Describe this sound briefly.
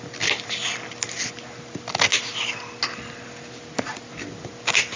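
Chef's knife slicing through a zucchini and knocking on a wooden cutting board.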